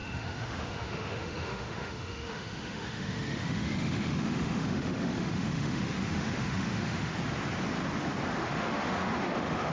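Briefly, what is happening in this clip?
Jet aircraft passing: a rumble.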